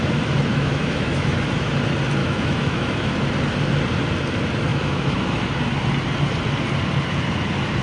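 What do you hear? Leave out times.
Steady sizzling hiss from the stir-fry in the hot pan.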